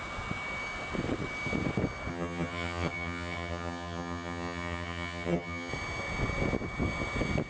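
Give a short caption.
Moored airship's onboard machinery, which the uploader takes for a compressor rather than its engines, running as it works to hold the ship steady in the wind. A steady high whine sits over a rough, uneven rumble.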